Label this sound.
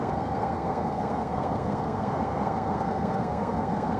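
diesel locomotive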